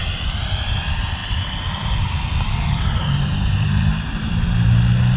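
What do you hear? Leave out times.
SNAPTAIN SP500 quadcopter's four motors and propellers buzzing in flight. It is a stack of high tones that drifts up and down in pitch.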